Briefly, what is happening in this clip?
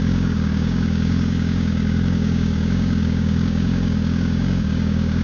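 Sportbike engine running loud at a steady, unchanging speed.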